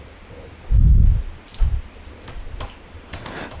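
A low thump about a second in, then a computer keyboard being typed on: a quick run of separate key clicks through the second half.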